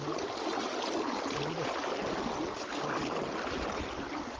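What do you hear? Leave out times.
Shallow river water rushing and splashing around the legs of people wading against the current, with faint voices now and then.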